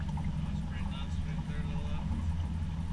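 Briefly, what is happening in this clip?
A boat's motor running steadily as the boat cruises slowly, a low, even hum.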